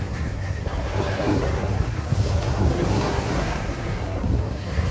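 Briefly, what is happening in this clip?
Small sea waves breaking and washing up a shelly beach.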